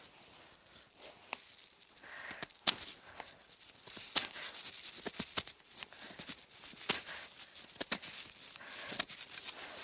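Knife working dry birch kindling: irregular sharp cracks, snaps and tearing sounds as wood is shaved and broken.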